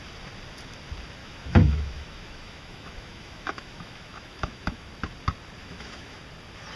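One heavy thump about one and a half seconds in, then a handful of light knocks and clicks as a bent sheet-metal part is handled against the boat's metal hull.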